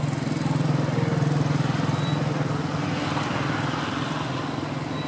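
Steady low hum of an engine running, swelling slightly about half a second in.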